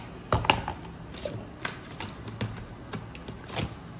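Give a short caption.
Irregular small clicks and taps of an acrylic paint tube.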